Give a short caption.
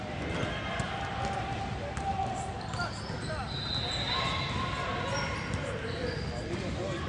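Basketball game sounds on a hardwood gym floor: the ball bouncing as players dribble and pass, sneakers squeaking in short high bursts several times, and indistinct voices from players and spectators, all echoing in a large hall.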